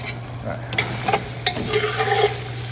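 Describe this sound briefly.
Pork and chicken frying in a cast-iron pot as diced smoked sausage is tipped in and stirred with a metal spoon.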